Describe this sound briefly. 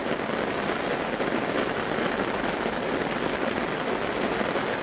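Steady rain falling, a dense, even patter of drops that never lets up.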